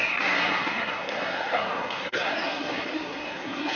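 A referee's whistle, one steady shrill blast that cuts off about half a second in, stopping play. After it, players' voices and scattered knocks of sticks and ball carry through a large gymnasium.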